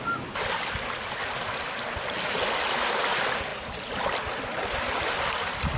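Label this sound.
ocean waves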